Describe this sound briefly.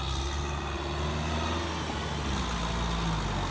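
Kubota M6040SU diesel tractor engines running under load while tilling a flooded rice paddy, their pitch rising and falling as the drivers work the throttle.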